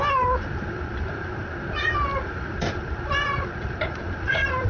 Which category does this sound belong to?
Sound effects > Animals